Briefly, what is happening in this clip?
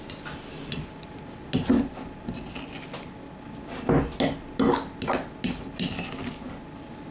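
Metal fork clinking and scraping against a glass bowl as it fluffs couscous: a few scattered clicks.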